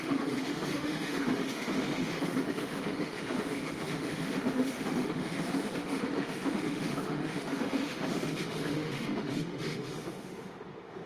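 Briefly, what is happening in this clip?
A train passing by on the line, its wheels running over the track with many quick clicks.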